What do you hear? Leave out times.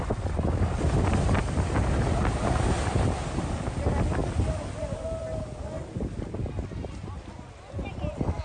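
Ocean surf washing and breaking close by, with wind buffeting the microphone.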